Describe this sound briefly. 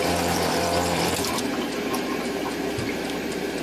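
Camper sink's electric water pump running with water flowing.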